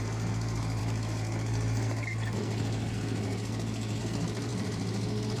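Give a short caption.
Hanix H45A mini excavator's diesel engine running steadily as the machine digs and moves wet soil with its bucket, a constant low hum.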